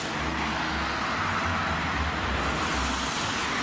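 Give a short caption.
A string of cars pulling away one after another, their engines rising in pitch through the gears with tyre and road noise between. First a Porsche 911 convertible's flat-six pulls off, its tyres splashing through standing water.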